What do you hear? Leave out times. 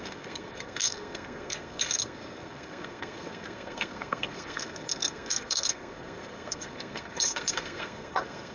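Scattered light metallic clinks and rattles of wheel nuts and small metal parts being handled on a steel car wheel, coming in irregular clusters.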